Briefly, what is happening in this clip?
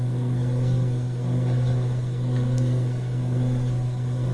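A steady low electrical hum.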